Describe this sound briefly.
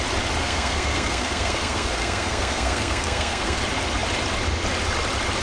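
Waterfall cascading: a steady, unbroken rush of falling water, with a faint thin high tone above it.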